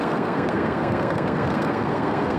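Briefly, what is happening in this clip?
Steady wind and water washing along an estuary shore.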